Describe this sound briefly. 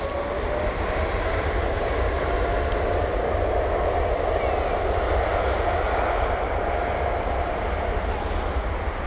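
Jet airliner engines.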